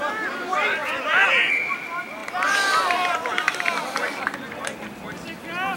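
Rugby players shouting short calls to one another around a ruck, several voices overlapping.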